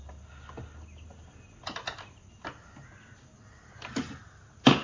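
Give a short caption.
Irregular clicks and clinks of a hand tool on the battery fittings in a car's engine bay as the old battery is being undone.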